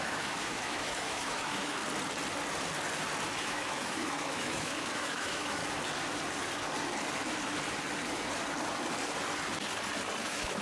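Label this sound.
pouring water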